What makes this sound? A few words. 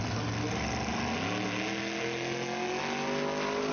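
drag car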